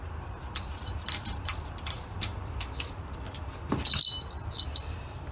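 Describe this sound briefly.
A cat's paws and claws tapping and clicking against a glass sliding door and its frame, a string of light sharp ticks.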